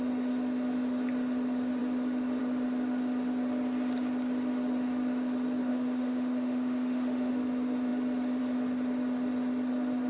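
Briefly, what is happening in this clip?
Dell PowerEdge R710 rack server's cooling fans running steadily while it boots: a constant hum with one strong tone and fainter tones above it.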